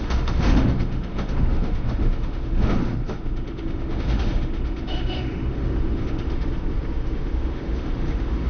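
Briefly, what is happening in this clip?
Cab interior of an IMC Hess Lightram 19 DC trolleybus rolling slowly: a steady hum over a low rumble.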